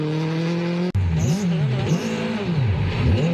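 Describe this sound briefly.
Rally car engines passing at speed on a dirt stage, one car after another, revving hard with pitch climbing through the gears and dropping sharply on lift-off and downshifts. The passes are joined by abrupt cuts.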